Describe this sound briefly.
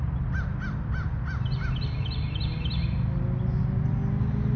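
Steady low rumble of nearby road traffic.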